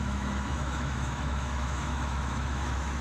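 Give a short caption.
Two-stroke Vespa auto-rickshaws and motorcycles running at speed together on a highway, over a steady low wind rumble on the microphone.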